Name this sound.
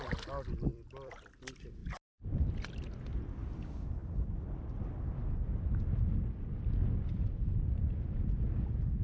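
wind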